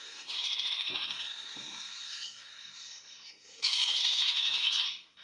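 Young parrot chicks giving rapid, rasping food-begging calls while being hand-fed with a spoon. The calls come in two bouts, the second louder and about a second long, starting near four seconds in.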